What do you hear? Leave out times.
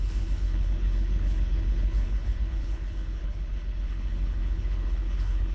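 Semi truck's diesel engine idling with a steady low rumble.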